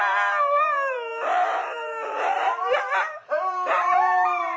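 Huskies howling together in long, wavering howls that slide up and down in pitch, with a brief break about three and a half seconds in.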